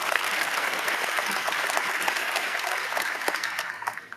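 Large audience applauding, a dense clapping that holds loud and then dies away about four seconds in.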